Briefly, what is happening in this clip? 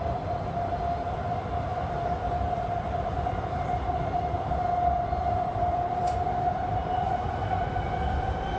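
Subway train heard from inside the car: a steady low rumble of the train running, with the whine of its electric traction motors rising slowly in pitch.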